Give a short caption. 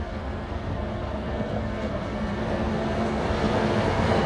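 TEM7A eight-axle diesel shunting locomotive passing close by. Its diesel engine drone.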